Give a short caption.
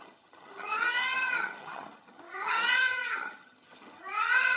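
Black-and-white domestic cat meowing repeatedly.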